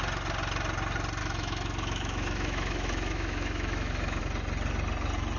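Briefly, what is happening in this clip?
Swaraj 744 FE tractor's three-cylinder diesel engine running steadily while pulling a five-tine cultivator through the soil, its even firing beat unchanging throughout.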